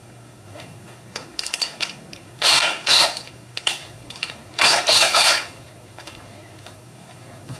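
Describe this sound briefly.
Kimo 20V cordless drill boring a spade bit into a wooden board. Scattered handling clicks and knocks come first.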